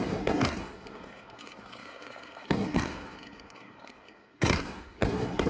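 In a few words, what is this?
fireworks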